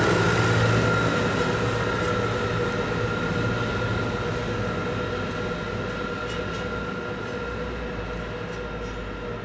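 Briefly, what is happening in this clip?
Case tractor driving past on the road.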